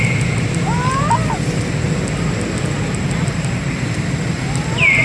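A bird calling: short, high calls that slide down in pitch and briefly hold, one at the start and another near the end. About half a second in there is a fainter, wavering call, all over a steady low background rumble.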